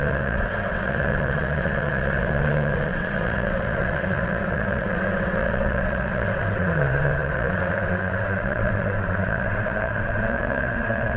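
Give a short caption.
Drone's electric motors and propellers buzzing steadily in flight, a high whine over lower tones that dip and come back up several times.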